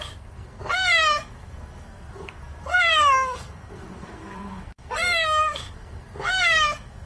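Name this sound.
chicken, cat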